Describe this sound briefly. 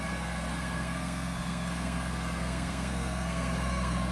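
Off-road 4x4's engine running steadily in a muddy water hole.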